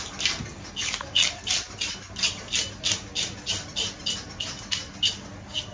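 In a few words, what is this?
fish scaler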